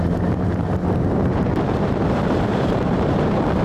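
Wind buffeting the helmet microphone of a moving Honda CB650F, with the bike's inline-four engine running steadily underneath. The engine's hum is clearest in the first second, then mostly covered by the wind.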